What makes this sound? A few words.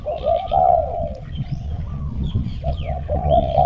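dove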